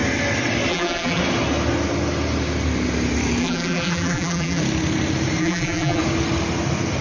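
Road traffic passing close by: a steady wash of engine and tyre noise, with a vehicle's engine note dropping in pitch as it goes past partway through.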